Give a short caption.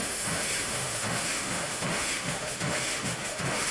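Steady hiss of escaping steam from a standing Mitsubishi Type 80 steam locomotive, with an uneven pulsing underneath.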